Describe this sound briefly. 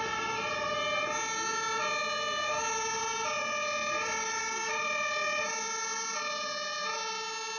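German fire-engine two-tone sirens (Martinhorn) sounding the alternating high-low call.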